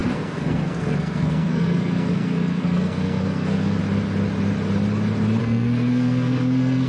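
International 5488 pulling tractor's diesel engine running at the start line, its pitch climbing slowly and steadily as the revs are brought up before the pull.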